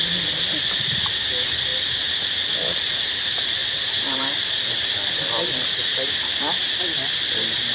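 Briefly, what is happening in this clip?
Steady, shrill chorus of forest insects, one continuous high drone with no pauses.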